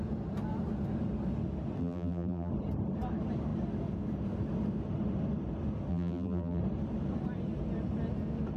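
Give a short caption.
Cabin noise inside a Boeing 737-800 on the ground: the CFM56 jet engines give a steady hum at low taxi power, with no rise in thrust.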